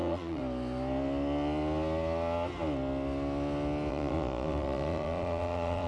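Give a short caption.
Bajaj Pulsar NS200's single-cylinder engine accelerating hard uphill through an aftermarket exhaust with its dB killer fitted.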